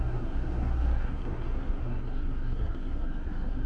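City street traffic: a steady low rumble of passing cars, buses and trucks. A faint high tone rises and falls in the middle.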